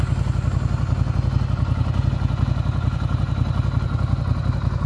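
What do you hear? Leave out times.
2016 Ducati Scrambler's 803 cc air-cooled L-twin engine idling steadily.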